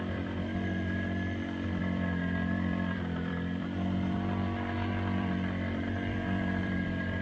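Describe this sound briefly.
ATV engine running at a steady throttle, heard close up from the handlebar-mounted camera.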